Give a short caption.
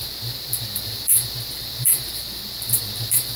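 Hand-handling noise at the neck of a whiskey bottle: soft rustling and about four sharp clicks as the seal is worked off the cap, over a steady high hiss.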